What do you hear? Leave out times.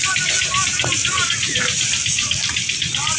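Open-field ambience.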